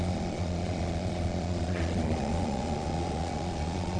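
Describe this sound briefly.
Inside a Kawasaki C151 MRT train.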